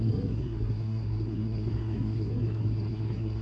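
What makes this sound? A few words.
cricket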